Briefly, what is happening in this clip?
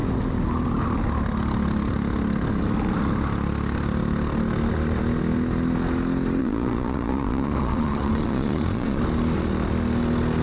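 Onboard sound of a Briggs & Stratton LO206 single-cylinder four-stroke kart engine racing flat out.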